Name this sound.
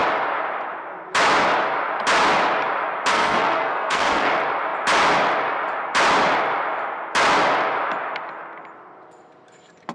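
gunshot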